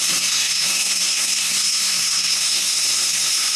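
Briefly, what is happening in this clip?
K'nex roller coaster's small electric motors whining steadily as they drive the chain lift.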